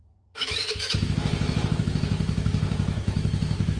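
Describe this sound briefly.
Cold GY6 four-stroke single-cylinder scooter engine running in a Honda Ruckus after sitting unused.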